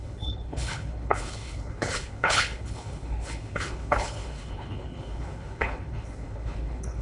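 Wooden spatula scraping and knocking against a dark non-stick frying pan as fried radish pickle is pushed out into a glass jar: a run of irregular scrapes and taps.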